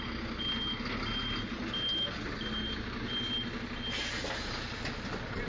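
Reversing alarm of a MAN GBA 2,5/16 fire engine beeping steadily, about one and a half beeps a second, over its running diesel engine. The beeping stops about four seconds in and is followed by a short sharp hiss of air, as the truck's air brakes set.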